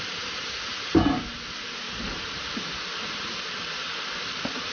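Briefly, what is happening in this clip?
Meat pieces frying in oil in a large wok, a steady sizzle.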